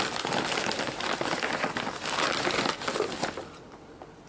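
Brown paper ration bag crinkling and rustling as a hand rummages inside it and pulls out a tin can. The crackle starts just after the beginning and dies away after about three and a half seconds.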